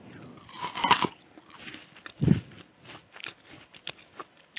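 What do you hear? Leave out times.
Bites into a juicy Jazz apple.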